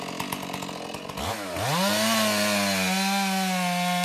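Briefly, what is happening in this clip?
Chainsaw cutting into a large Douglas fir during a bore-cut felling, the engine revving up and down over and over as it works the cut.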